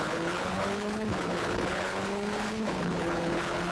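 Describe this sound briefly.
Race car engine heard from inside the cockpit, pulling hard through the gears.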